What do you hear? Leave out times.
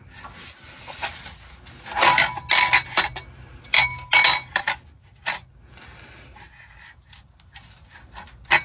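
Steel clutch pressure plate clinking and scraping against the flywheel as it is turned by hand to line up with the dowel pins.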